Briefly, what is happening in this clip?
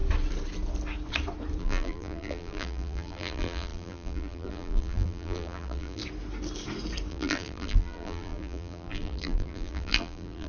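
Eating sounds close to the microphone: fingers mixing rice and mutton curry on a tray and dipping into steel bowls of gravy, with biting and chewing. Scattered sharp clicks and knocks run through it.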